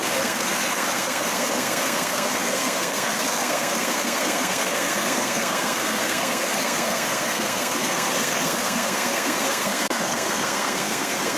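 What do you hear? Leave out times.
A rocky stream running over stones and small cascades: a steady, even rush of water.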